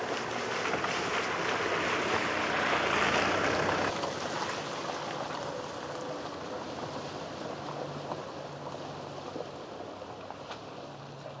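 Land Rover SUV driving through a muddy puddle: its tyres push through the water with a rising splash and hiss that is loudest about one and a half to three and a half seconds in and drops off sharply. Afterwards the engine hums quietly and the tyres crunch and swish over wet gravel as it moves away.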